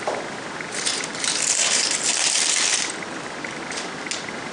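Hands rustling and crinkling dry decorating material while arranging a planted bowl, loudest about one and a half to three seconds in, with a few small clicks.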